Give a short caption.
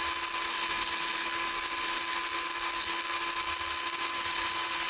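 Wire wheel on a power drill running steadily at full speed, scrubbing rust and dirt off old brake pad clips held by hand. The motor's whine stays at one even pitch under a steady wire-brushing hiss.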